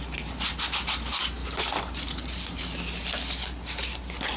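Fingers picking and scratching at the small cardboard box of a NARS blush to open it: irregular short rasps and scrapes, thickest in the first two seconds and again near the middle.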